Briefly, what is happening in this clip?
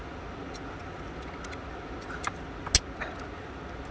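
Small metal parts of an antique pistol lock and a steel spring clamp clicking and clinking as they are handled, while the clamp is worked to compress the pistol's mainspring. The sharp clicks come singly at irregular intervals, about a dozen of them.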